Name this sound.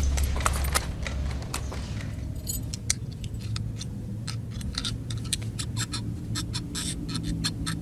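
strap buckle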